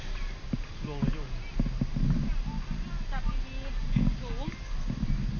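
Footsteps going down a steep flight of concrete steps, an uneven run of shoe knocks, with people talking in the background.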